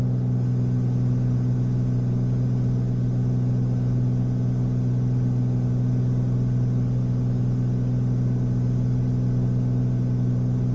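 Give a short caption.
Single-engine light aircraft's propeller engine running with a steady drone, heard from inside the cockpit on final approach to land.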